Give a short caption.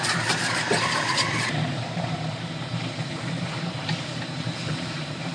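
Small handheld disc sander running against sheet metal.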